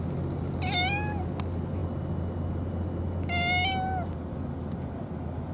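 A cat meows twice, about two and a half seconds apart, the second call a little longer than the first. A steady low hum runs underneath.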